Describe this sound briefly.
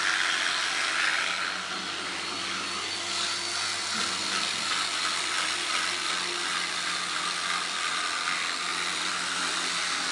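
Handheld electric buffer with a polishing wheel running against a polished aluminum trailer rail: a steady motor whine under the scrub of the wheel on the metal.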